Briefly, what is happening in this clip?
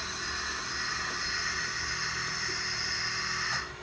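Small electric drill running at speed, spinning Nichrome wire to wrap a clapton wire for a vape coil.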